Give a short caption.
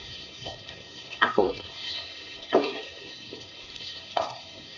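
Chicken pieces sizzling in oily tomato masala in a granite-coated pot, a steady hiss.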